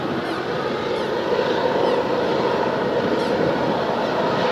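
Distant diesel locomotive engines of a GE ES44AC-led coal train working hard up a grade, a steady rumbling drone with no breaks.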